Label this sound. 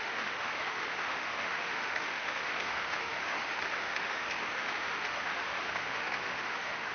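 applause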